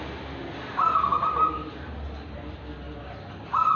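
Caged zebra dove (perkutut) cooing: a quick run of rapidly repeated, clear notes about a second in, and a second run starting near the end.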